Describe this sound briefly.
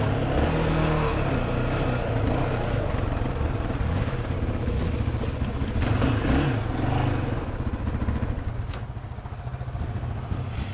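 Yamaha Raptor 700R quad's single-cylinder four-stroke engine with an aftermarket Monster exhaust, heard from the rider's seat while riding on sand.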